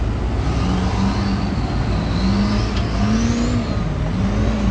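Off-road competition buggy's engine revving up and down in repeated swells under load as it climbs a dirt slope, with a high whine that rises and falls with the revs.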